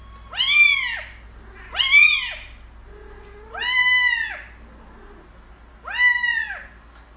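A kitten meowing: five high-pitched meows, each rising and then falling in pitch, one every second or two, the last right at the end.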